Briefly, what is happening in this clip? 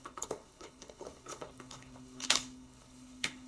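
Phillips screwdriver backing small screws out of the plastic back case of a Spektrum DX6i transmitter: scattered light clicks and ticks.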